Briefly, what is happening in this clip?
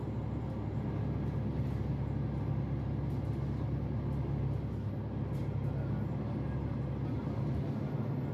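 Mercedes-Benz Citaro city bus under way, heard from inside the passenger cabin: a steady engine drone with road noise.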